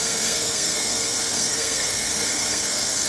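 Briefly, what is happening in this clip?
WoodMizer LX250 band sawmill running as its head is pushed through a large horse chestnut log, a loud steady whir and hiss.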